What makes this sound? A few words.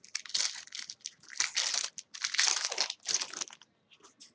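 card pack wrapper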